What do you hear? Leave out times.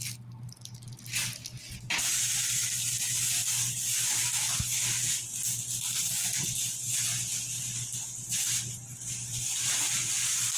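Bubble wrap and plastic sheeting crinkling and rustling as it is pulled off and handled around wrapped cabinet shelves.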